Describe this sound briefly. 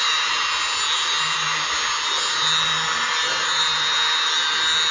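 Miniature battery-powered leaf blower running steadily, a constant airy hiss with a faint motor hum that comes and goes, blowing wet acrylic paint outward into flower petals.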